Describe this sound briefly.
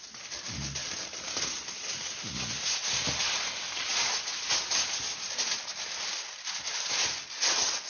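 Aluminium foil crinkling and crackling as it is folded and pressed by hand into a tight parcel around a fish.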